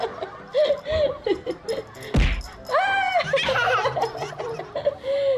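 Giggling laughter in short bursts, with a longer high-pitched laugh about three seconds in.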